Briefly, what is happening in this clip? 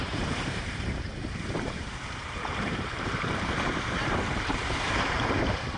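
Shallow surf washing up the sand and swirling around a phone held at the waterline: loud rushing water with a steady low rumble of buffeting on the microphone.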